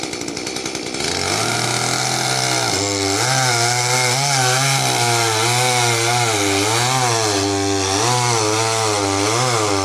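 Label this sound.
chainsaw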